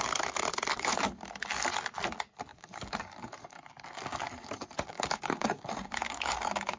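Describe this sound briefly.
Clear plastic packaging bag crinkling and rustling as hands work an action figure out of it, a dense, irregular crackle with brief pauses.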